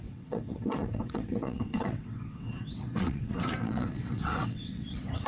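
Irregular metallic clicks and clinks of a hand wrench working the nut on a suspension-arm bolt.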